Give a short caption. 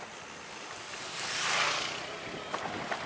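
A vehicle passing on the road.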